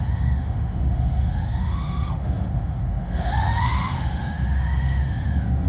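DJI FPV quadcopter's motors and DalProp Spitfire propellers whining, the pitch rising and falling with the throttle, with its loudest surge about three seconds in. A low rumble runs underneath.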